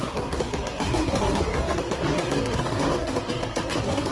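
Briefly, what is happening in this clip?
Empty log wagons of a freight train rolling past, steel wheels clattering on the rails with a continuous clickety-clack and rattle.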